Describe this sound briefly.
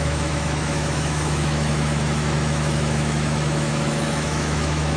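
Extrusion laminating machine for aseptic liquid packaging board running: a loud, steady mechanical hum with a deep drone under a constant rushing machine noise.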